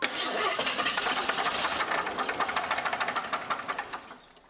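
AMC Eagle engine catching on a shot of spray in the carburettor and running for about four seconds with a loud, rapid knock, then cutting out near the end. The knock is a big rod knock, from a bottom end run short of oil.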